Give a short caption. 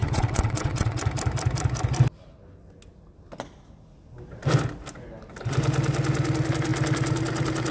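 Singer 212U double-needle industrial sewing machine, servo-driven, stitching at speed with a fast, even needle clatter.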